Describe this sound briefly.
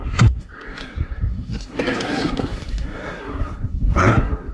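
Close breathing and rustling at a helmet-mounted camera.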